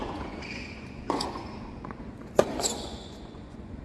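Tennis rally on a hard court: sharp pops of the ball being struck by racquets and bouncing, three about 1.3 seconds apart, the last the loudest, each echoing around the empty stadium.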